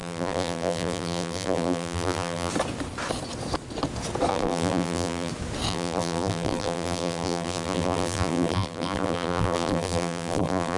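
Dashboard panel of a Can-Am Spyder RT being pushed back into its fairing: irregular clicks, taps and rubbing as it is worked into place, with a few sharper knocks in the last few seconds.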